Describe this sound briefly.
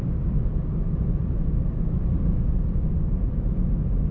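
Scania 590S truck's straight-six diesel engine and road noise heard from inside the cab while driving at a steady pace: an even, low drone. A few faint clicks are heard now and then.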